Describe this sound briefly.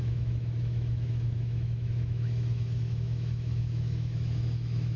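Twin piston engines and propellers of a Beechcraft Baron heard from inside the cabin in flight, a loud steady drone.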